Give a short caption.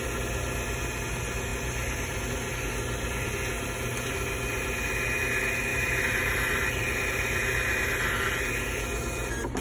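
Point-of-sale receipt printer printing a long receipt: a steady mechanical run with a thin high whine as the paper feeds out.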